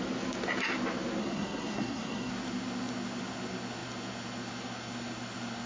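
Hot-air rework gun blowing steadily on a surface-mount chip to melt its solder for removal: an even rush of air with a low hum, easing slightly in level. A brief click comes about a second in.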